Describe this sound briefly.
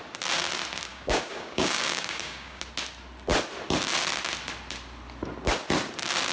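Weco Gold Finger firework firing a rapid string of shots that burst in the air: about ten sharp bangs at uneven intervals, some close in pairs, each trailing off in a crackling hiss.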